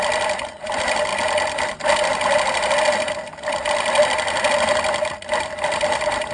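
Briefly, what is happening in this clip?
Gammill longarm quilting machine stitching.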